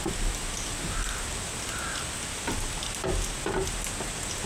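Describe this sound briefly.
Steady rain, with the clicks, knocks and rustles of camping gear being handled and packed by hand.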